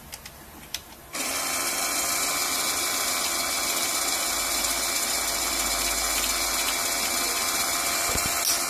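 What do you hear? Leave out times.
Small electric motor, likely a LEGO Power Functions motor, switched on by the remote.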